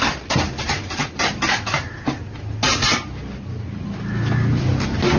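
Repeated sharp metal knocks and scrapes of a flat metal scraper against the worktable, with a longer scrape about two and a half seconds in and a single loud knock near the end, as a slab of pulled sugar candy is worked and folded.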